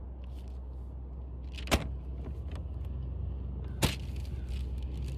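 A steady low rumble, like a motor running, with two sharp clicks, one about two seconds in and one about four seconds in.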